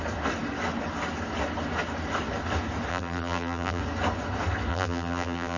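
Beko front-loading washing machine in its wash cycle: a steady low hum from the drum motor, with water and laundry sloshing in the turning drum about twice a second.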